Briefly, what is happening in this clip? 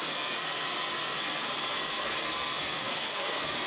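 Parked emergency vehicles idling: a steady engine hum with several steady tones.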